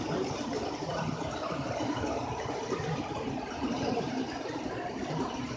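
ACE Trains O gauge tinplate model trains running along the layout's track: a steady clatter of metal wheels on tinplate rail.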